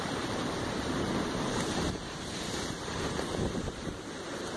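Sea surf surging and churning through gaps in the coastal rocks, a steady rushing noise that eases slightly about two seconds in.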